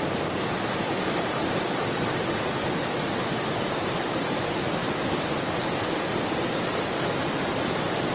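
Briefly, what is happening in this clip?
Waterfall sliding down a rock face into a pool: a steady, loud rushing of water.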